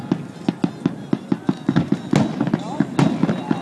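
Fireworks display: a rapid run of sharp bangs and crackles from aerial shells and low effects, about three or four a second, with two louder reports in the second half.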